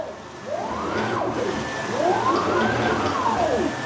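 Raw Creative DIY CNC machine's axis drive motors whining through rapid gantry moves at about 25,000 mm/min. The pitch sweeps up and down in overlapping arcs, about one a second, as each move speeds up and slows down.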